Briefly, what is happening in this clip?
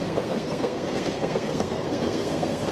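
Freight cars of a manifest train, covered hoppers and tank cars, rolling steadily past close by: a continuous loud rumble of steel wheels on the rails that does not let up.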